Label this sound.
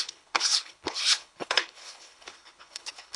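dough kneading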